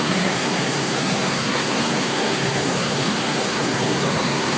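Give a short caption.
Steady hiss of rain falling at night.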